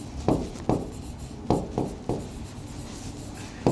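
Marker pen writing on a whiteboard: a run of short separate strokes, with one longer stroke about three seconds in.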